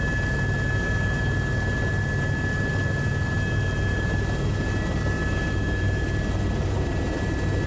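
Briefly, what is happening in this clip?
Helicopter turbine and rotor heard from inside the cabin during the descent and landing.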